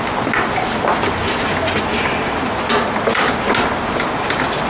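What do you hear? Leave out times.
Metal hand tools clinking and tapping against engine parts as screws are undone in a car's engine bay: scattered, irregular clicks.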